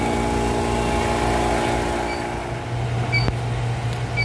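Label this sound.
machinery hum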